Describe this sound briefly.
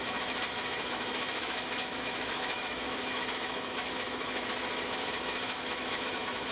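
Carbide-insert shell mill on a vertical milling machine face-milling a 4140 medium carbon steel block with a light cut of about 10 to 15 thousandths of an inch. The steady cutting noise.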